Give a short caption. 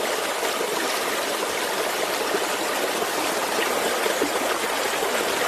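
Steady rush of falling water from a waterfall, an even hiss without breaks.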